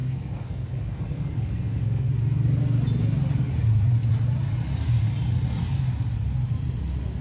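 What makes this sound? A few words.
road traffic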